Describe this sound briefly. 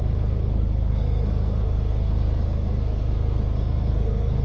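Narrowboat's diesel engine running at low revs, its note changing a few times as the throttle is adjusted.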